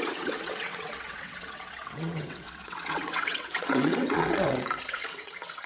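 Toilet flushing: water swirling round the bowl and draining down, at its loudest about three and a half seconds in, then fading.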